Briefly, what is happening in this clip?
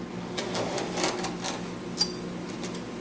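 A hand veneer saw cutting oak veneer along a straight edge, drawn back and forth in several groups of short rasping strokes, over a steady low hum.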